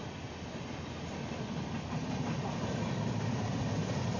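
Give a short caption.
An Indian Railways express train passing on the adjacent track, its coaches' wheels clattering over the rail joints. It is heard from a standing train.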